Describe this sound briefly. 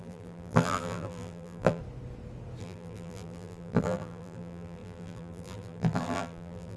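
Knocks and clatters of kitchen items being handled and set down on a counter.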